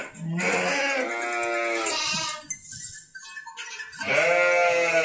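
Sönmez sheep bleating: a long bleat, a few fainter calls, then another long bleat near the end.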